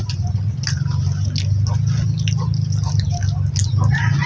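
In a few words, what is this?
rooster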